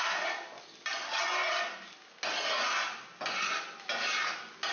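A metal spatula scraping across a seasoned 12-inch Mainstays cast iron skillet in repeated strokes about once a second. It is lifting the stuck-on browned garlic and butter left from searing steaks, which come away easily from the seasoned surface.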